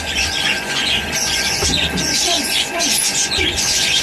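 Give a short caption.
Budgerigars chattering: a dense, continuous stream of rapid chirps, warbles and squeaky notes from several birds.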